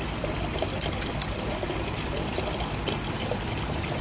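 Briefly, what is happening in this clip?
Water steadily pouring and trickling through an aquaponics system, with a few faint clicks.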